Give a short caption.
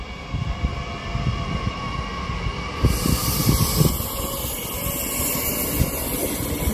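Train moving on the rails.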